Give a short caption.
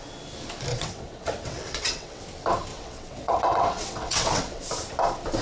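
Screwdriver and aluminium sliding-door frame clinking and scraping in a string of short, irregular metal knocks while a replacement door roller is screwed into the frame.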